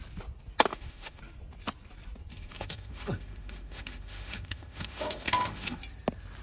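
An overgrown donkey hoof being cut and pared with a hoof-trimming blade: irregular sharp clicks and scrapes as the horn gives way, the loudest crack about half a second in, and a quick run of ringing clinks near five and a half seconds in.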